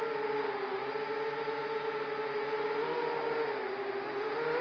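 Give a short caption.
ZMR250 racing quadcopter's brushless motors and propellers whining in flight.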